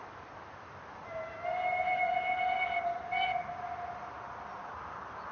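The steam whistle of SDJR 7F 2-8-0 No. 53808 sounds one long blast of about three seconds, starting about a second in, with a brief break in its upper notes shortly before it fades. A faint steady rush of the approaching train lies underneath.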